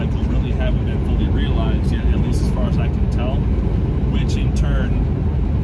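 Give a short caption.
Steady low drone of a semi truck's engine and road noise heard inside the cab while driving, with a man talking over it.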